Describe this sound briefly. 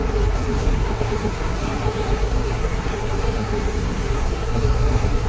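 Cabin noise inside a moving road vehicle.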